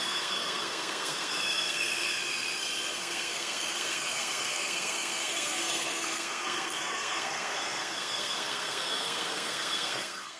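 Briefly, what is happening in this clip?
Sirocco 8.5-inch jobsite table saw running at full speed and ripping a board, a steady high whine over motor noise that sags slightly in pitch while the blade is in the cut.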